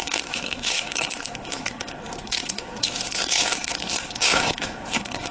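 Foil Yu-Gi-Oh! booster pack crinkling and crackling in the hands as it is torn open: a run of sharp crackles and rips, loudest a little after four seconds in.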